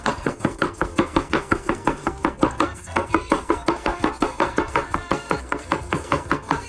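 Kitchen knife rapidly chopping a cucumber on a plastic cutting board: a steady run of quick knife strikes, about five or six a second.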